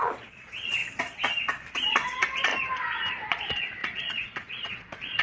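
A hen pecking rice from a metal bowl, her beak striking the bowl and grain in quick, irregular clicks, with a steady run of short, high chirps about three a second from small birds.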